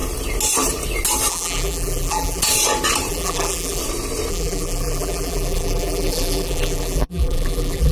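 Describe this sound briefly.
Chicken masala sizzling and bubbling in an open pressure cooker.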